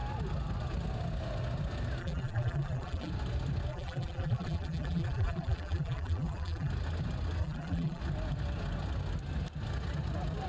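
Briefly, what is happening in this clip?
Old bonneted truck's engine idling steadily, a constant low rumble, with voices and calls from the crowd over it.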